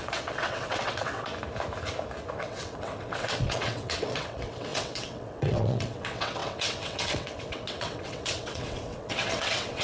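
Scissors snipping through a sheet of paper pattern in a run of crisp clicks, then a thump about five and a half seconds in, followed by the paper rustling and crinkling as it is handled and smoothed flat.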